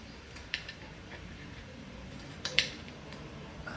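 Metal knife and fork clinking and scraping on a plate while a pancake is cut, with a light clink about half a second in and a sharper, louder one about two and a half seconds in.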